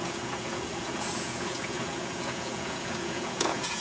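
Tomato and white-wine sauce simmering and bubbling steadily in a sauté pan on a gas stove as it thickens, with a couple of light clinks of a metal ladle against a steel pot near the end.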